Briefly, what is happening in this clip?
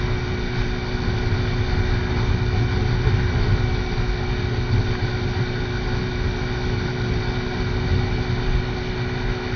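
AJS Tempest Scrambler 125's single-cylinder four-stroke engine running steadily at cruising speed, with wind rushing over the microphone.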